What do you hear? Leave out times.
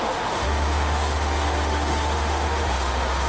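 Heavy truck's diesel engine running steadily under a loud rushing hiss.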